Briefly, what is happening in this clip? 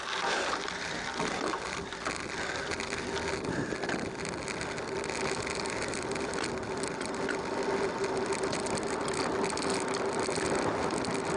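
Bicycle riding.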